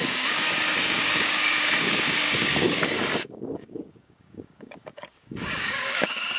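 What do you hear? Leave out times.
Cordless drill driving a titanium-coated HSS step drill bit through a thin metal channel: two long runs of motor whine and bit grinding on metal with a short pause between them.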